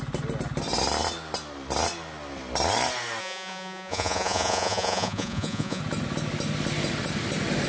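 Yamaha F1ZR's two-stroke single-cylinder engine running through an aftermarket Kensae Pro Exhaust. It idles with a rapid pulsing note, is revved up several times from about half a second in, each rev falling back in pitch, and then settles back to idle.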